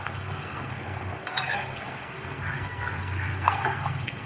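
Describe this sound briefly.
Cabbage, potatoes and fish head sizzling as they fry in a metal wok while a metal spatula stirs them, scraping and knocking against the pan.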